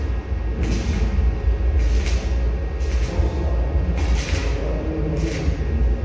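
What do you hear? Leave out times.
Electric arc welding on a square steel-tube frame.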